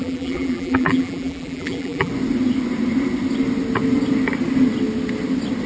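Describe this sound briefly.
House sparrow feeding at a seed-filled bird feeder, its beak and feet knocking against the seed and feeder in scattered sharp taps and clicks.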